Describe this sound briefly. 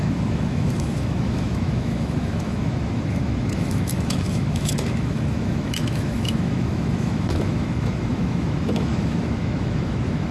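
Hands working wires and spade connectors onto the terminals of an air conditioner's capacitors while fitting a hard-start capacitor. The metal connectors and parts give scattered sharp clicks and small metallic clatters.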